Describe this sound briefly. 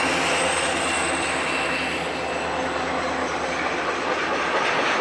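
Santa Fe diesel freight train rolling past.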